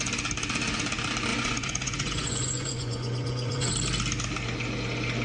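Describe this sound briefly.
Drill press running, its high-speed steel bit cutting through eighth-inch steel angle iron: a steady motor hum under a fast, even rattling chatter as the bit chews out large chips.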